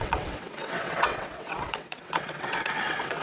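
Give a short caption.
Sharp metal clinks and knocks of hand tools against the scooter's rear brake caliper and swing arm.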